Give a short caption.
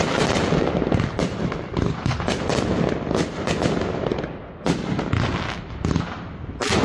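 Aerial fireworks bursting in quick succession.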